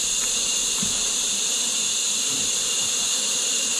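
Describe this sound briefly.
Steady buzzing of honeybees from an open hive, with an even high-pitched insect hiss.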